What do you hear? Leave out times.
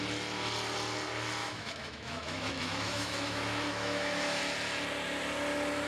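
Mega mud truck engines running loud at full throttle on open headers for most of the stretch.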